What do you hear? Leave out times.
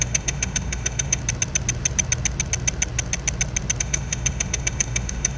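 Failing 2.5-inch hard drive inside a Mac mini, picked up by a phone resting on the case: steady, regular ticking over a low hum. The ticking is the read head moving back and forth, hunting for a track it can no longer read on a damaged platter.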